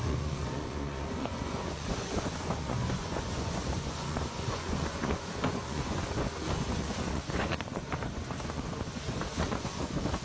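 Boat motor driving a loaded open wooden river boat through fast water, with water rushing and splashing against the hull and wind buffeting the microphone; the splashes grow busier near the end.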